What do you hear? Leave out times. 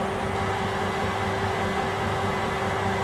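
1978 Indesit L8 front-loading washing machine on its final spin, its top speed of 380 rpm: the motor and drum run with a steady hum and rumble.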